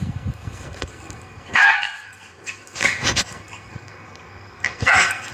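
Small Pomeranian dog giving a few short barks while play-fighting a sandal; the loudest comes about two seconds in, then a quick cluster, then one more near the end.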